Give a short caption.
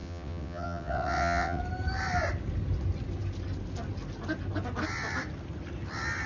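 A flock of Khaki Campbell ducks quacking.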